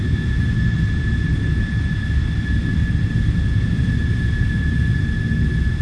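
Jet engines of a Ryanair Boeing 737-800 heard from inside the cabin at climb power after takeoff: a steady low rumble with a steady high-pitched whine over it.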